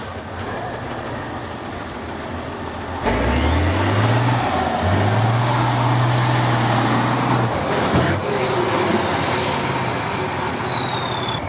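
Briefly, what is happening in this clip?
Tatra 6x6 trial truck's diesel engine working hard under load in deep mud, revving up in two long surges, with a high whine that rises and falls with the revs. A few short sharp hisses break in between.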